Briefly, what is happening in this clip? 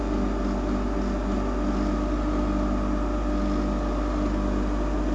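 Two centrifugal pumps on a Plint hydraulics test rig running together at 2500 rpm, set up in parallel: a steady machine hum with several fixed tones that does not change.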